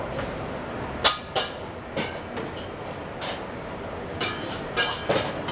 Yongyuan Rd., Yonghe Dist., New Taipei City - In the restaurant
In the restaurant, Sony ECM-MS907, Sony Hi-MD MZ-RH1